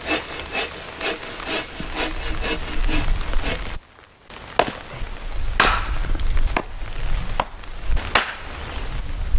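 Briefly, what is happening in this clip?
Wood being chopped.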